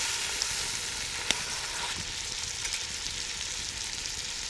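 Cajun-seasoned catfish fillets sizzling steadily in melted butter in a cast-iron Dutch oven, with one sharp tick about one and a half seconds in.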